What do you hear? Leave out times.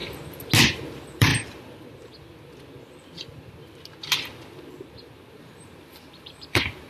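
A volleyball being hit over and over with the hands and forearms.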